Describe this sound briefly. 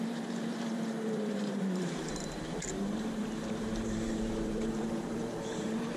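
Boat motor humming steadily, its pitch sliding up and down several times as the speed changes.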